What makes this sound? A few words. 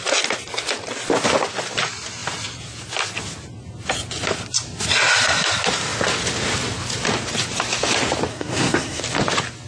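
paper rustling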